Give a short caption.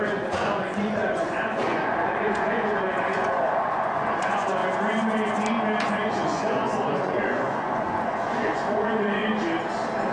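Break shot in 8-ball on a 7-foot Valley bar table.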